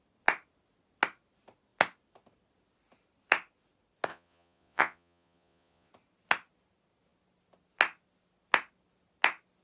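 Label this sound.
hand clapping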